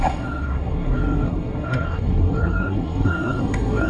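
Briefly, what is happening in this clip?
Garbage truck engine running and revving.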